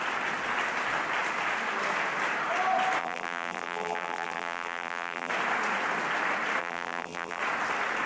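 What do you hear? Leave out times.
Concert-hall audience applauding steadily after a performance.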